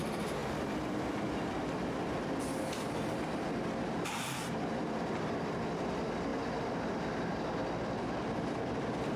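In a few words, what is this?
freight train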